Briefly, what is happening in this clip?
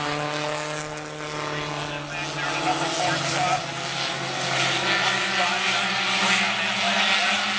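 A pack of four-cylinder stock cars racing on a short oval, several engines running hard at high revs together.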